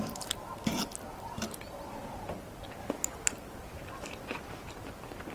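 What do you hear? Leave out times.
A person eating: bites and chewing, with scattered sharp clicks and short crunches.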